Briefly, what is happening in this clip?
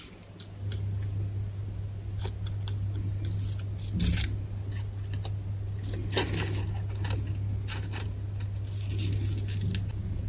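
Small scissors snipping thin paper word-label strips.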